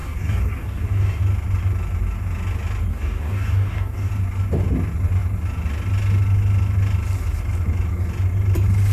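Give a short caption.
Steady low rumble and hum of a 1972 Wertheim (Schindler) traction elevator, modernized by ThyssenKrupp, heard from inside the car as it travels upward.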